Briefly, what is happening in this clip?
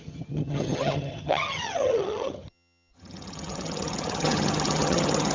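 Wind machine running: a motor's steady hum under the rush of a large fan.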